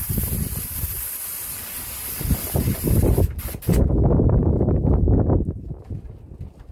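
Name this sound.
airbrush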